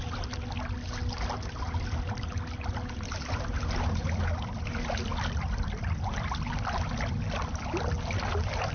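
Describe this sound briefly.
Water rushing and splashing along a kayak hull under way, with wind rumbling on the microphone and a faint steady whine from the Island Hopper electric kayak motor.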